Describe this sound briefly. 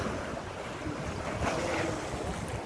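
Small sea waves breaking and washing up a sand beach.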